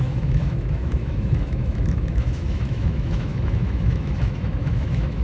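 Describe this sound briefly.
Airbus A320 passenger-cabin noise: a steady, loud low rumble as the airliner rolls on the ground just after landing.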